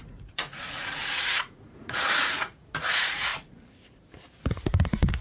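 Tarot card rubbed and slid over a surface close to the microphone in three slow strokes, then a rapid run of small clicks and taps near the end.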